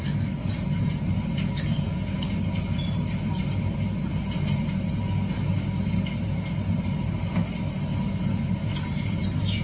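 A steady low rumble with a faint constant hum and a few faint ticks, cutting off suddenly to silence near the end.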